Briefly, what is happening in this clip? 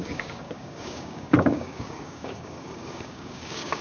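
Heavy knocks of wood on wood as a long timber brace is worked into place against a post on a timber bridge frame.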